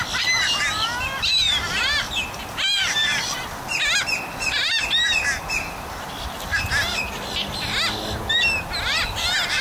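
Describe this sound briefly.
Flock of laughing gulls calling: many harsh, overlapping calls in quick series.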